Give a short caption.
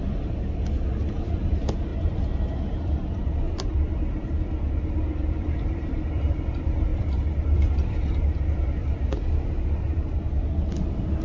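Steady low rumble of a vehicle under way, with a few faint clicks.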